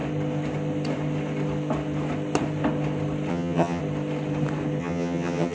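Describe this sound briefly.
Washing machine running in its final rinse.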